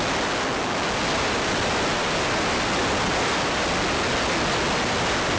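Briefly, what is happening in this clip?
Steady, even hiss of static, like the empty audio channel of an analog FPV video receiver.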